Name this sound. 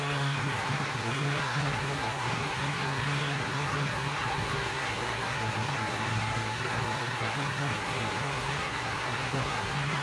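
background noise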